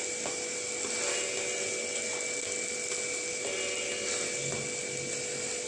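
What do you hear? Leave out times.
Aloo paratha sizzling steadily in ghee on a hot tawa while a wooden spatula presses it down, with a steady electrical hum underneath.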